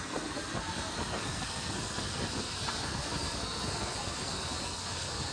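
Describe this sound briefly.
Steady running noise of a moving vehicle: an even low rumble under a constant hiss.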